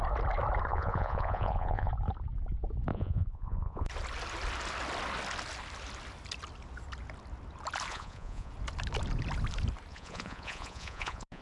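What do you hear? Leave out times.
Kayak paddle strokes splashing and water washing against the bow, in a run of short sharp splashes.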